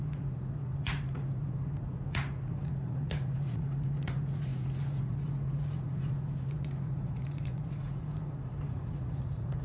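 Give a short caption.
LEGO pieces clicking as they are snapped together and handled.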